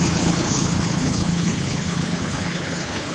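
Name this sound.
vehicle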